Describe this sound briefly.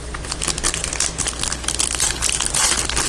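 Foil trading-card pack wrappers being torn open and crinkled by hand, in about four bouts of rustling and tearing over a faint low steady hum.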